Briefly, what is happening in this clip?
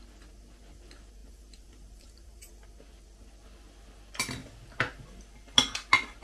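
Metal spoon and fork clinking against bowls while eating.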